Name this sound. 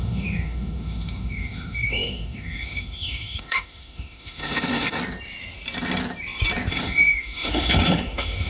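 pine nuts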